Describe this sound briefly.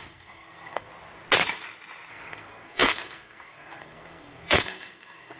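Five suppressed .45 ACP pistol shots from a Remington 1911 fitted with a SilencerCo Hybrid 46 suppressor.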